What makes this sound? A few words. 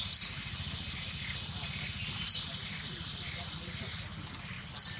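bird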